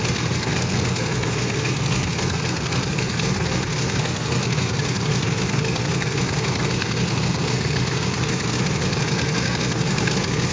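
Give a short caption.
Grumman F7F Tigercat's Pratt & Whitney R-2800 radial engines idling steadily, with a deep, even pulse and no change in speed.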